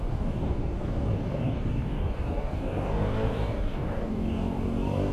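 Wind rushing over the microphone and a motorcycle engine running at road speed. In the second half a steady engine note comes through more clearly, rising slightly as it appears.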